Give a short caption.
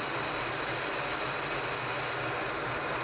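Fighter jet's engines running with a loud, steady noise that holds the same level throughout, with a thin high whine on top.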